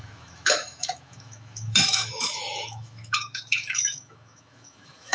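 Blanched spinach being scooped out of a pan of water with a metal spoon and dropped into a steel mixer jar: a few scattered clinks and wet slaps, the loudest just before the end.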